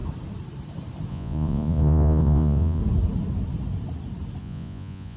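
A roll of thunder swells about one and a half seconds in and rumbles away over the next few seconds, over a steady hiss of rain and hail.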